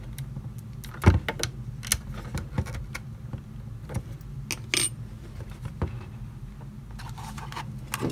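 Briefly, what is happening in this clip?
Hands assembling 3D-printed plastic parts with small metal screws and a hex key: scattered clicks, taps and light metallic clinks.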